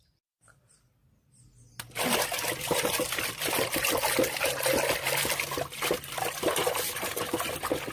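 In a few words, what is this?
water splash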